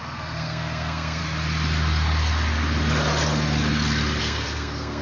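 A motor vehicle's engine running with a steady low hum, growing louder to a peak a little past halfway through and then easing off, like a vehicle passing by.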